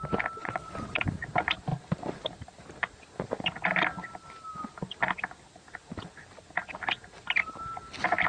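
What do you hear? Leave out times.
A setter moving through dry pine scrub and rocky brush: irregular rustling of twigs and grass and the scuff of its paws close to the microphone.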